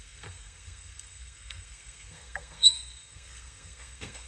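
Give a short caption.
Scattered knocks and taps of wood and tools being handled in a woodworking shop.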